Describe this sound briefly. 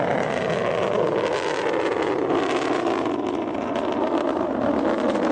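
Ceres-1 solid-fuel rocket motor roaring at liftoff and during the climb: a loud, steady, crackling rush whose main rumble slowly drops in pitch as the rocket rises.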